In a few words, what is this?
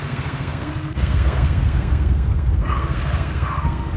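ocean waves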